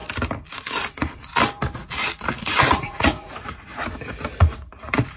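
Cardboard drink-can carton being torn open at its top flap: irregular rips, crackles and scrapes of paperboard, the loudest about two and a half seconds in and just before the end.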